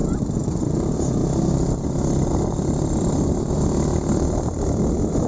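Motorcycle engine running at road speed while riding, mixed with heavy wind rumble on the microphone.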